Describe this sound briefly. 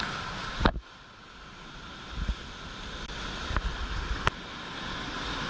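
Whitewater rapids at about 1000 cfs rushing around a kayak, heard close up through an action camera, with splashes and water and wind buffeting the microphone.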